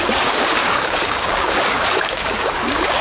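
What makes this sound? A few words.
waves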